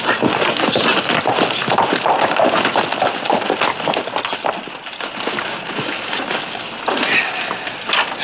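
Hoofbeats of galloping horses, a rapid clatter that thins out about halfway through.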